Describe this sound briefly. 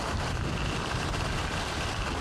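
Steady rushing noise of wind on the microphone and skis sliding over groomed snow while skiing downhill.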